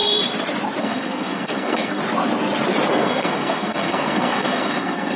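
Cardboard box being handled and rustled, with a few knocks, the loudest about three seconds in.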